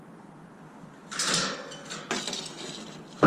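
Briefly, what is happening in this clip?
Thin light-gauge metal framing stock clattering and scraping as it is handled: a quiet start.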